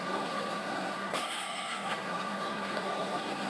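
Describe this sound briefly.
Automated bag de-bagging line running.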